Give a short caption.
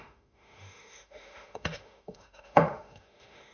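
A utensil striking a mixing bowl, as when stirring or beating batter.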